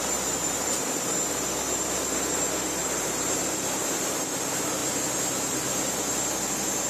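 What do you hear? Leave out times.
Steady drone of a fishing boat's engine machinery, an even low hum under a wash of noise.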